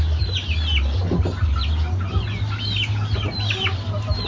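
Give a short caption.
Chickens chirping, many short high peeps each falling in pitch, over a low fluttering rumble from a sheet of cardboard being fanned over a charcoal stove.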